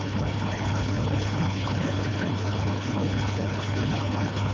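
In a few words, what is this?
washing machine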